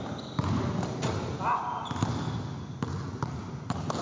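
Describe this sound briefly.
Basketball dribbled hard on a hardwood gym floor, a run of sharp bounces, with voices talking in between.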